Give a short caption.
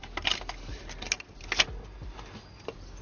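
Old head gasket of a Vauxhall Astra 1.6 being pried and peeled off the engine, where it has stuck fast after years in place.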